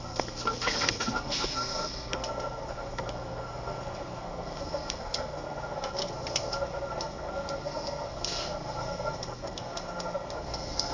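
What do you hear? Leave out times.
Cockatiels pecking and working at knots on a wooden play stand: scattered light clicks and taps.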